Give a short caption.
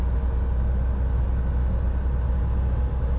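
Volvo VNL 760 semi truck driving at a steady speed: a constant low rumble of engine and road noise, with a few faint steady tones held above it.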